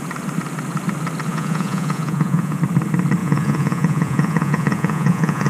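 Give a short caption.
OO gauge model Class 08 diesel shunter running past, a steady hum with fast light clicking from its wheels on the track.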